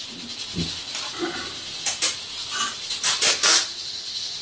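Handling noise: a few loud, short rustles and crinkles about two to three and a half seconds in, over a steady hiss, as the new washbasin drain parts are handled.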